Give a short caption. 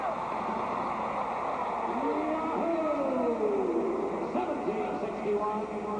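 Crowd din in a huge indoor rodeo arena, from an old home-video recording, with drawn-out voices echoing through it.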